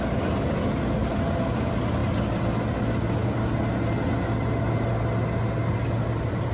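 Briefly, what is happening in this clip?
Case IH 2388 Axial-Flow combine harvester running steadily while harvesting barley: its six-cylinder turbocharged Cummins diesel and threshing machinery give a constant low hum with a few steady higher tones.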